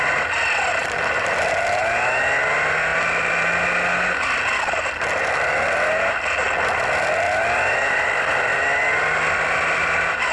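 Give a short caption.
Onboard sound of a WLtoys 104001 RC buggy driving hard on asphalt. The electric motor and drivetrain whine rises in pitch again and again with each burst of throttle, over a steady hiss and rumble.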